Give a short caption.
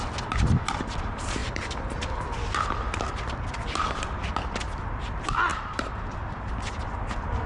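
Pickleball rally: a quick, irregular series of sharp pops as paddles strike the hollow plastic ball, back and forth between the players.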